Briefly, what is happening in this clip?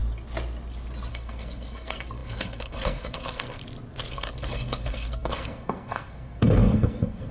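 Kitchen handling sounds.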